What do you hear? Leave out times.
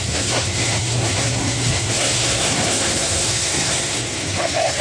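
Garden hose spraying water in a steady hiss as the chicken coop is rinsed out.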